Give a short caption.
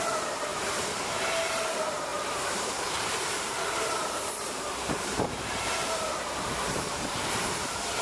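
Two coupled NSB class 74 Stadler FLIRT electric multiple units running past the platform.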